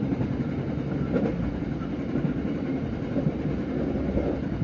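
Passenger train running, heard from inside the coach: a steady low rumble of the wheels on the rails.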